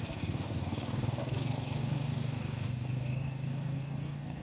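Motorcycle engine running steadily and passing close by, its low hum dropping away just before the end.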